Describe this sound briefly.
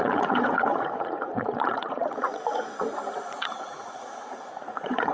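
Scuba diver breathing underwater through a regulator.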